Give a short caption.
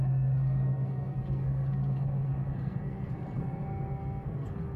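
Siemens Velaro E320 (Eurostar Class 374) IGBT traction inverters and motors under 25 kV AC 50 Hz, accelerating: several steady whining tones over the low rumble of the running train.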